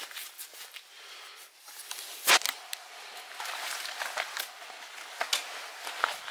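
Footsteps on a debris-strewn floor in a derelict building: irregular gritty steps and crunches, with one sharper, louder step or knock about two seconds in.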